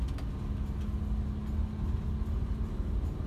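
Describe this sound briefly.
Steady low rumble of a Fiat-based Knaus camper van driving slowly, heard from inside the cab: engine and tyre noise on a narrow, rough forest road.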